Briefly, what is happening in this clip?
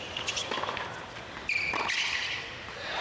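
Tennis ball being struck by rackets and bouncing on a hard court.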